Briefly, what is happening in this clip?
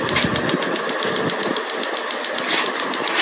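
Battery-operated crawling Spider-Man toy with a rifle.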